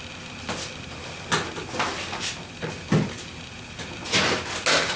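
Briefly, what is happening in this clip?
Sheets of paper and a display board being handled on a tabletop: scattered paper rustles and light knocks of board against the table.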